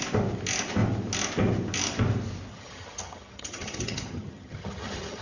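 Ratcheting box-end wrench turning the forcing screw of a door hinge pin puller to press out a stuck hinge pin: sharp clicks about every half second, then a quick run of a dozen or so ratchet clicks a little after three and a half seconds in.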